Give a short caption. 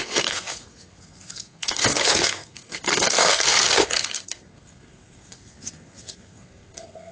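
A crinkly clear plastic packet being crumpled and torn open by hand, in loud crackling bursts.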